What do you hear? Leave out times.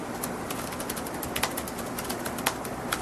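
Typing on a computer keyboard: irregular keystroke clicks, a couple of them louder, over a steady low hum.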